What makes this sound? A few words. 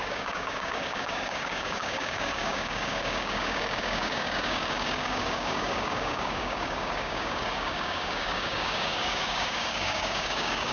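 horse hooves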